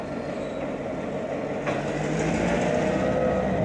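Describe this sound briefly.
EMD diesel locomotive working upgrade with a short passenger train.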